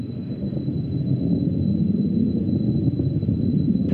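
Distant rumble of the Soyuz rocket's first stage, its four strap-on boosters and core engine firing in flight: a low, even noise without a tone that grows slightly louder.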